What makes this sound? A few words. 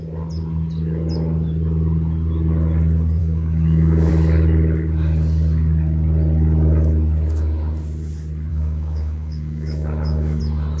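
engine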